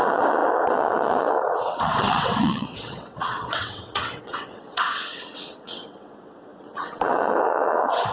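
Sharp knocks of a cricket bat and ball, each followed by a long echo. The loudest come at the start and about six and a half seconds in, with lighter taps of the ball on the floor in between.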